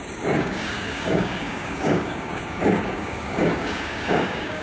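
Exhaust beats of the steam locomotive 'Mayflower', an LNER B1 4-6-0, pulling a train out of the station, with a hiss running underneath. The beats come at about one and a third per second and quicken slightly as it gets under way.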